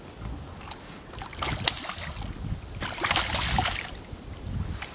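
A hooked barramundi splashing and thrashing at the surface beside the boat as it is grabbed by hand. The splashing comes in irregular bursts, loudest about three to four seconds in.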